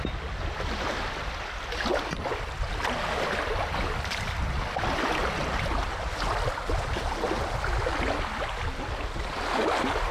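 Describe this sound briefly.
Wind on the microphone and small waves washing at a sandy river shore, with a few sharp knocks of an axe striking a sawn log round.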